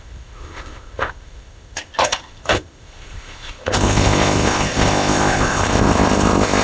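A few light clicks and knocks of glassware being handled, then about four seconds in an ultrasonic cleaner switches on with a sudden steady buzzing hiss that runs on.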